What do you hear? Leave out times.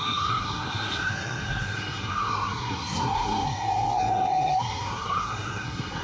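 Emergency siren wailing slowly.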